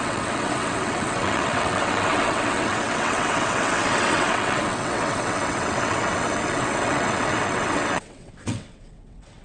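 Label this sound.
propane torch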